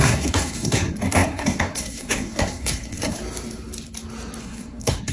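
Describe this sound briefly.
A cat's taped paws clawing at a sisal-rope scratching post.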